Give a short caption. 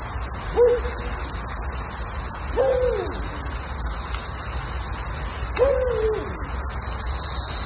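Crickets shrilling in a steady, high-pitched drone.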